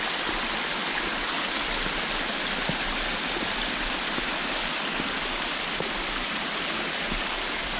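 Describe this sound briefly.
Steady rush of a mountain stream running over rock, with a few faint knocks.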